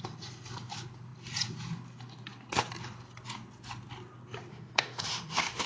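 Scraping, rustling and irregular small clicks as a smartwatch is worked by hand out of its cardboard box and insert.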